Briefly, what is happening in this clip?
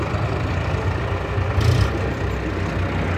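A diesel tractor engine, on an Eicher 557, running under load as the tractor manoeuvres a loaded tipping trailer.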